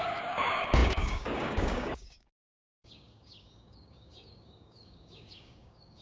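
A loud crashing clatter with a sharp bang about a second in, cutting off abruptly into silence. Then a small bird chirps over and over, short high notes about twice a second.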